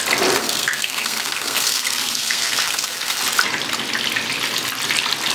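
Beef mince kababs frying in hot oil in a nonstick pan: steady sizzling with many small crackles and pops. The sound shifts slightly about three and a half seconds in.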